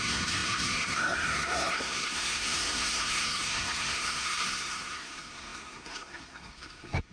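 Small motor boat running at speed, its outboard motor humming under loud rushing water and wind noise, easing off after about five seconds. A single sharp knock near the end.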